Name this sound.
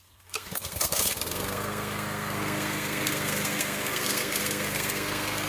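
lawn mower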